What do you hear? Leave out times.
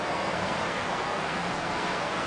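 Steady, even rumble of an airliner's jet engines at low power as the Boeing 767 taxis after landing, blended with the general noise of the airport.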